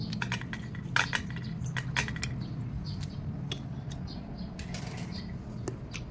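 Scattered small clicks and crackles of dry, papery cemplukan (ground cherry) husks being peeled open by hand, over a low steady hum.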